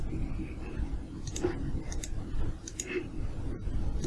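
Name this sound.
computer mouse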